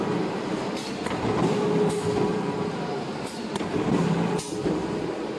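Cable tray roll forming production line running: a steady machine hum with repeated metallic clanks at irregular intervals.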